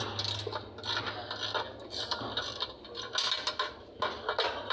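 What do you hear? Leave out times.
Ratchet wrench clicking in quick runs while the bolts around a truck's clutch pressure plate are loosened, with scattered metal clinks of tool on bolt.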